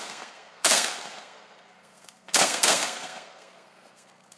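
Four shots from a semi-automatic AR-style rifle: one right at the start, one just under a second in, then a quick pair about two and a half seconds in, each followed by a fading echo.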